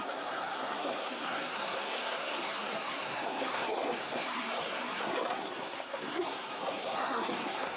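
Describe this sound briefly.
Sea surf washing and breaking, a steady rush of water with a few brief louder surges.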